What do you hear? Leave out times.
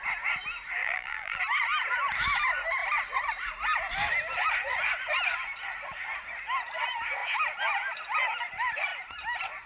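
A yard full of sled dogs, huskies on the gangline and on their kennel chains, yelping and howling together in an excited chorus, the eager noise of a team waiting to run.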